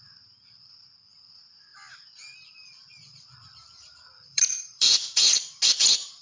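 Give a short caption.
Francolin (teetar) calling.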